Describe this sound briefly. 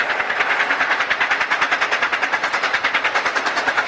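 Steam locomotive working upgrade, its exhaust coming in rapid, closely spaced beats.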